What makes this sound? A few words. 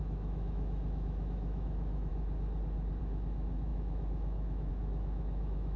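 boat engine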